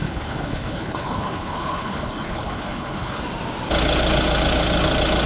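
Utility vehicle's engine idling, a steady low drone that starts abruptly about three and a half seconds in. Before it there is only faint outdoor hiss with high chirps.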